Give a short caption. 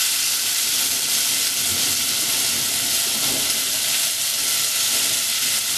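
Thinly sliced pork sizzling in hot oil in a nonstick pot, stirred and turned with long wooden cooking chopsticks, which knock lightly against the pot a few times. The sizzle is steady throughout.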